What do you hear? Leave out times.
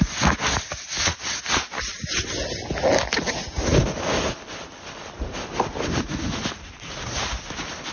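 Handling noise on a phone's microphone: irregular rubbing against fabric and dull knocks as the phone is moved about and covered, with a few heavier bumps.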